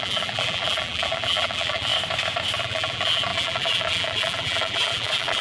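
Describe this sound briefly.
Scale-model Case steam traction engine running under steam.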